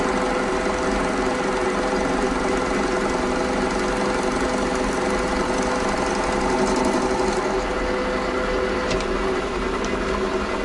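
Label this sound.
lathe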